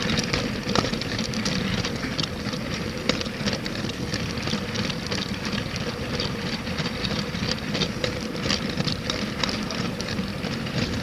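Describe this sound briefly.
Toy LEGO train running on plastic track: a steady crackling rattle of wheels over the track.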